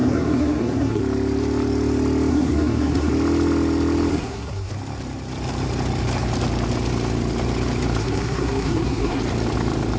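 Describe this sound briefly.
Quad bike engine running under throttle, its note holding steady with several brief dips where the throttle eases off.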